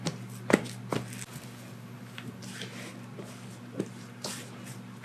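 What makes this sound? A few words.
rolling pin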